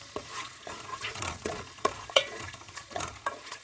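Ginger-garlic paste sizzling lightly in hot oil in a metal pot, with a spatula stirring and scraping against the pot bottom in irregular strokes.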